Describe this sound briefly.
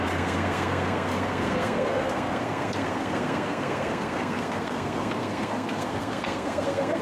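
Outdoor ambience with a low steady drone holding several tones.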